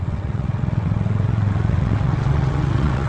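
Motorbike engine running while riding, with wind and road noise over it.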